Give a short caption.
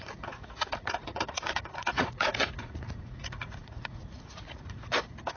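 Sharp, irregular metallic clicks and clinks, in clusters, of a 10 mm box-end wrench being worked on the coolant reservoir's mounting bolt.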